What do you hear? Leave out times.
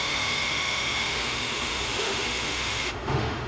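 Milwaukee M12 Fuel 1/4-inch brushless impact driver spinning with no load, a steady high motor whine.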